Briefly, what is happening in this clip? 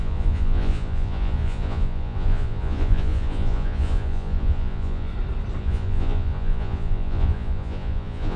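Cabin sound of a JR Kyushu KiHa 125 diesel railcar running along the line: a steady low rumble from its Niigata DMF13HZ diesel engine and running gear, with frequent clicks as the wheels pass over rail joints.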